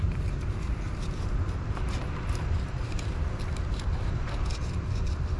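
Fillet knife cutting along a pompano's back, with faint scratchy ticks as the blade works through the skin, over a steady low rumble.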